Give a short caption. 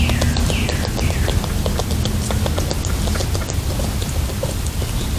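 Raccoons foraging in grass.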